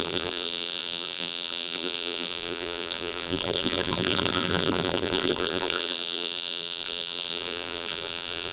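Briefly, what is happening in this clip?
Scuba diver breathing through a regulator underwater.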